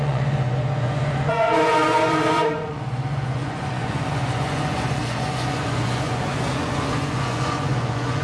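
Indian Railways diesel locomotives hauling a freight train past at close range, their engines giving a steady low drone. The locomotive horn blows one blast of about a second, sounding several tones at once, about one and a half seconds in.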